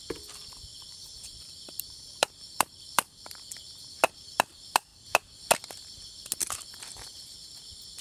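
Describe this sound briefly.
Firewood being chopped and split.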